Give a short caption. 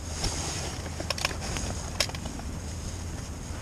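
Rummaging in a backpack for a water bottle: a few scattered clicks and knocks over a steady low hum.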